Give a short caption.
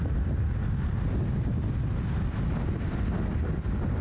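Loud, steady wind noise buffeting the microphone of a camera moving at speed alongside road cyclists descending a highway.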